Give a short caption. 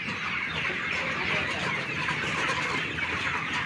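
A large flock of kampung (Indonesian native) chickens clucking continuously, many birds calling over one another.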